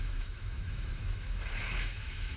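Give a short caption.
Steady low rumble of a C-17's turbofan engines and rushing slipstream heard at the open rear cargo ramp in flight.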